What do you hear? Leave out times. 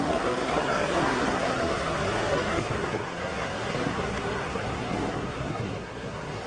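Surf washing onto a sandy beach, a steady rushing noise, with wind rumbling on the microphone.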